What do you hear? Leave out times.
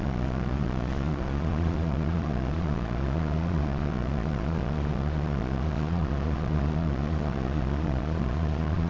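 A machine running steadily: an even, low-pitched drone that does not change.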